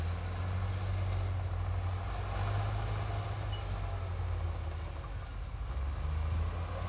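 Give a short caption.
Heavy diesel engines of earthmoving machines working, such as bulldozers pushing soil.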